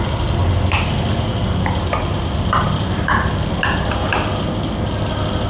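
A series of about seven short, sharp clicks, the last four the loudest and about half a second apart, over a steady low hum.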